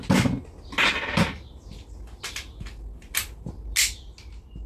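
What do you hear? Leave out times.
Air pistol firing a string of single shots at irregular intervals.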